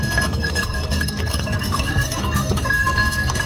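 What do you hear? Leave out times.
Bullock cart drawn by two bullocks travelling along a paved road: hooves clopping and the cart rattling and rumbling as it rolls, with a steady high ringing over it.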